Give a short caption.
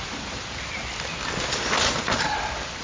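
Steady hiss of light rain, with occasional rustles and knocks from a soaked nylon pop-up tent being handled and dragged.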